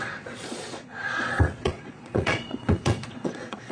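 A rubber playground ball being slapped by hand and bouncing on a hard floor in a rally, about six sharp impacts in the second half of the clip.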